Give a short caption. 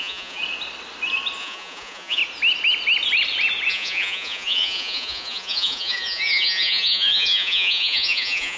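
A chorus of small birds chirping and trilling, several songs overlapping in bursts of fast repeated high notes.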